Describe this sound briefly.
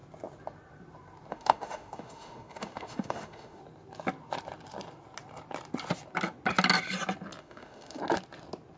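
Clear tape and black plastic parcel wrapping being crinkled, picked at and pulled by hand, in irregular bursts of crackling and tearing with sharp clicks. The wrapping is too strong to tear open by hand.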